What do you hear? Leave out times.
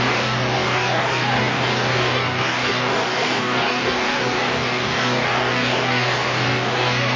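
Motorboat engine running steadily at speed, a constant drone, with the rush of water spraying off the hull.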